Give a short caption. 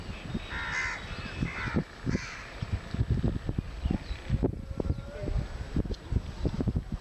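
Outdoor ambience dominated by wind buffeting the microphone in gusts.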